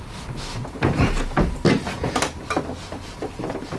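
A Samsung Neo QLED TV being pressed down onto its Slim Fit wall-mount bracket, giving a series of short knocks and clunks as its mounting bars are pushed to slot down into the wall brackets.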